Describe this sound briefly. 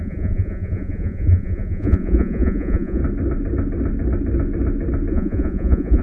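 Wilesco D16 live-steam model engine running steadily, a fast, even pulsing with most of its weight low down.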